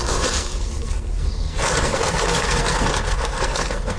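Paper rustling and crinkling in the hands, a quick run of crackles about two seconds in lasting around a second, over a steady low hum.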